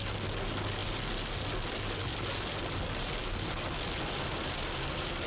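Rain pelting the roof and windshield of a moving car, heard from inside the cabin as a dense, steady hiss over a low, even hum from the engine and road.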